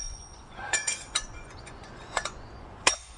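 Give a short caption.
Hammer blows on a cold chisel set against a steel railroad rail, a string of irregular ringing metal strikes.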